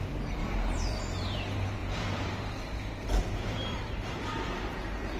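A steady low engine rumble, like a motor vehicle running nearby, with a brief falling high-pitched squeal about half a second in and a single knock past the middle.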